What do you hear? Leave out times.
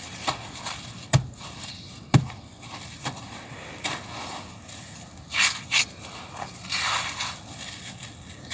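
Handfuls of dry coarse sand scooped up and poured back through the fingers onto a concrete floor, with dry sand lumps crumbled by hand.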